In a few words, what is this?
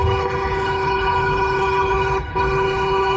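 car horn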